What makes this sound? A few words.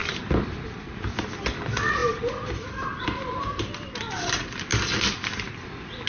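plastic wrapping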